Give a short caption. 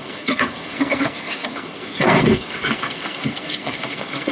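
Metal parts of an old Handy Junior button press clicking, clinking and knocking as the press is taken apart by hand and pieces are set down on a wooden workbench. The knocks come at irregular intervals, some in quick clusters.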